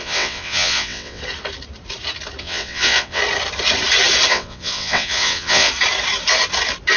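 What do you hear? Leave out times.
Scissors cutting through a paper sewing pattern in a run of irregular snips, with the paper sheet rustling as it is turned.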